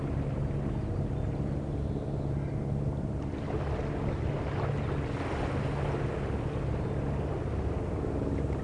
Teignmouth, UK - Teignmouth Beach.
Teignmouth beach at the entrance to the Teign Estuary. Recorded with a Zoom H2N recorder and Rycote windshild. Sounds of the sea, a fishing boat and dogs barking.